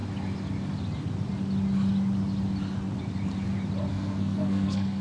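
Steady low mechanical hum at a fixed pitch.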